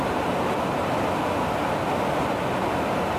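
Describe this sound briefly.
Steady rushing of airflow and engine noise inside the boom operator's pod of a KC-135R Stratotanker in flight.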